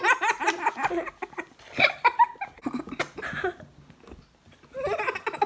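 Two girls laughing and giggling together, loudest at the start, dying down about three and a half seconds in and picking up again near the end.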